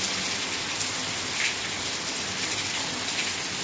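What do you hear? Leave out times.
Steady heavy monsoon rain, drops splashing on a wet floor and on potted plants.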